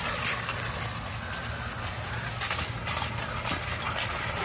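Battery-powered robot crab toy's small electric motor and gears running steadily as it walks on concrete, with a few short clicks around the middle.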